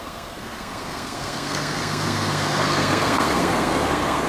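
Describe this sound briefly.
A car passing through the intersection.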